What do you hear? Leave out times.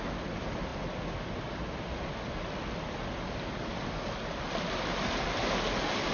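Ocean waves washing on a shore.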